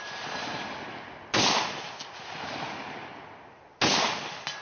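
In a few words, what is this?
rifle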